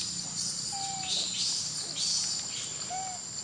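Forest ambience: a steady high-pitched insect drone, with two short bird whistles and soft rustling bursts in dry leaf litter about once a second.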